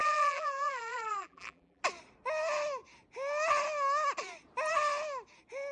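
Newborn baby crying: a run of loud, high-pitched wails, each one rising and falling, with short breaths between.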